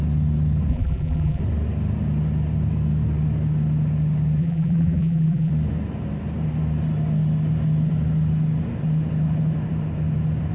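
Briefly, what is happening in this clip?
Car on the move: a steady low engine and road hum.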